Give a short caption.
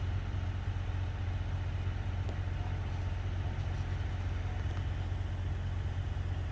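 Diesel engine of heavy construction equipment idling, a steady low hum that holds even throughout.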